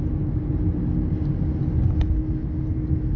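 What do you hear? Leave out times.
Car being driven along the road, heard from inside the cabin: steady engine and tyre rumble.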